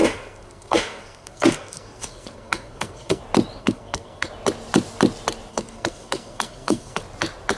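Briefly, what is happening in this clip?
Small axe chopping into a short, upright piece of wood on a log, hewing it thinner with chips flying.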